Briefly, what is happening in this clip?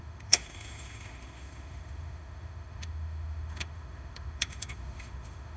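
Socket wrench and chrome extension clinking against metal on the engine while working the bolts of the front VTEC solenoid assembly: a few separate sharp metallic clicks.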